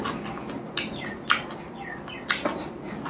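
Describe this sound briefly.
Eating sounds of a person chewing a mouthful of rice and fish curry: an irregular string of wet smacks and short squeaky clicks from the mouth.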